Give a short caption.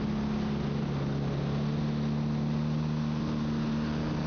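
RC model airplane's nose-mounted engine and propeller running in flight, heard from an onboard camera as a steady buzzing drone over wind rush.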